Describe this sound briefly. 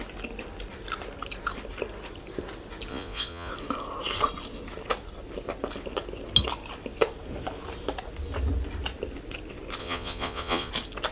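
Eating a spicy fish curry by hand: chewing and wet mouth smacks, with many short clicks and squelches as fingers work the curry and fish in a steel plate. There are a few low thumps.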